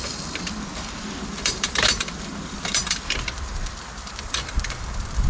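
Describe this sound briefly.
Wind buffeting the microphone as a steady low rumble, with a few light clicks and clinks of handled objects.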